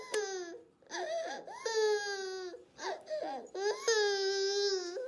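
A toddler crying: three long, high wails, each about a second and falling in pitch at the end, with shorter sobs between them. She is upset out of worry for her puppy at the vet.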